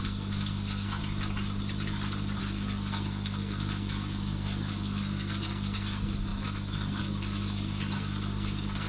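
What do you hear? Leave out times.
Aquarium pump running with a steady low hum, over a constant hiss of moving water from the tank's filtration.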